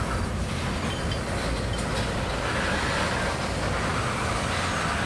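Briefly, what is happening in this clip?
Freight train tank cars rolling past: a steady rumble of steel wheels on rail.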